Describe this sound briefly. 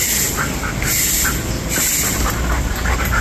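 A dog panting in repeated hissing breaths.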